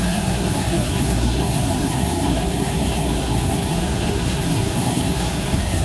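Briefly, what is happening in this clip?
Engine-room machinery running steadily: a loud low drone with a few steady hum tones.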